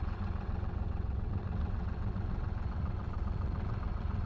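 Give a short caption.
Deutz-Fahr 55F tractor's diesel engine running steadily while the tractor pulls a cultivator between crop rows.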